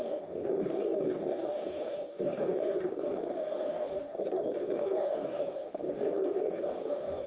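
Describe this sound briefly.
Scuba diver breathing through a regulator underwater.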